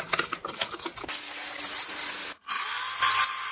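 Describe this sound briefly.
Workshop power tools.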